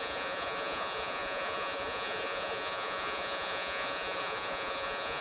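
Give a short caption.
Bulleid Pacific steam locomotive Braunton standing with its train, giving off a steady hiss of steam.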